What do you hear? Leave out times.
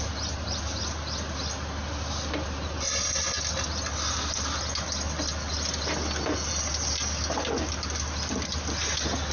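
Mustard seeds tipped into hot oil in a pot.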